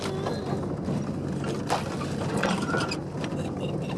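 Subaru driving over a rough dirt track, heard from inside the cabin: a steady low engine and road rumble with scattered knocks and rattles from the car's body and interior.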